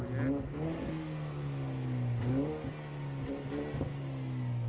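A car engine revved in several short blips, each rising and falling in pitch, over a steady low engine drone.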